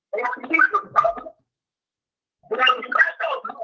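A voice coming through a very bad online call connection, garbled and unintelligible. It breaks up into two short stretches with dead silence between them.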